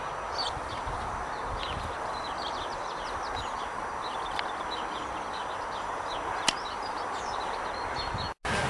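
Birds chirping outdoors over a steady background hiss, with a faint tap about four and a half seconds in and one loud sharp click about six and a half seconds in. The sound cuts off abruptly near the end.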